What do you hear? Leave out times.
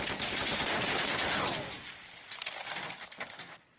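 Automatic gunfire: a few single shots.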